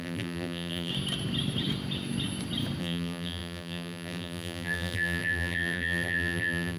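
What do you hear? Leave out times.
Wild birds calling: a quick series of high, repeated notes.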